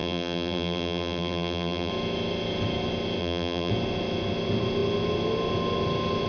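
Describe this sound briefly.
Keihan 3000 series electric train running, heard from inside the car. The traction motor whine slowly rises in pitch as the train gathers speed after leaving a station, over the rumble of the wheels on the track.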